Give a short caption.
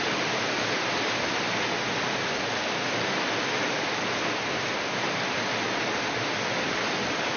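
Steady, even hiss of background noise, unchanging throughout, with no speech.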